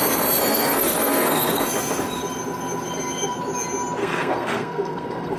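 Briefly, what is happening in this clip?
Onboard running sound of an Eizan Electric Railway Deo 700 series car: the steel wheels squeal on the rails with several high-pitched tones at once.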